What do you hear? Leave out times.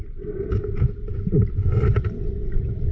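Rock and gravel scraped and knocked while digging into riverside bedrock to test it for gold, with river water running.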